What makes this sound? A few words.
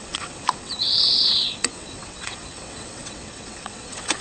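bird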